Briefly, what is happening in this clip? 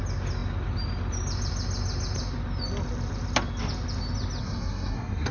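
Truck-mounted borewell drilling rig running with a steady low rumble.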